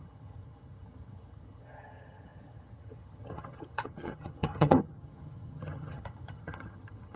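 Someone rummaging among tools and small metal parts while searching for new piston circlips: a run of clicks, knocks and clatters, loudest about four and a half seconds in, over a low steady hum.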